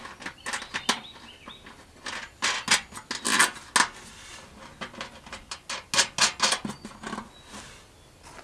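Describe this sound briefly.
Irregular metal clicks and clinks of nuts and bolts being fitted by hand on the corrugated metal panels of a raised garden bed.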